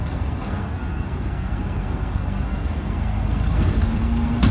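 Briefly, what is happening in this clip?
Inside a bus moving at speed on a motorway: a steady low engine and road rumble with a thin, steady high whine, and a few sharp knocks and rattles from the bodywork.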